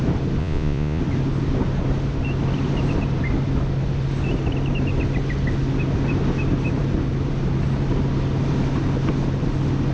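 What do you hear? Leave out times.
A boat's outboard motor running steadily with a low, even hum, under loud wind on the microphone and water rushing past the hull.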